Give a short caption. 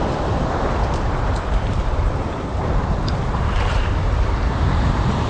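Wind buffeting the microphone over the steady wash of small surf waves, with a few faint clicks.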